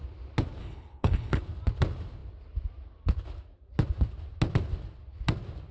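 Fireworks going off at ground level in about a dozen sharp bangs at irregular intervals, with a short lull about halfway through.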